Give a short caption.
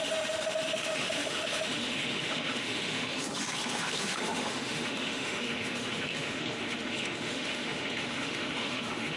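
Hot water running from a faucet into a sink and splashing over a painted Bakelite radio cabinet turned under the stream.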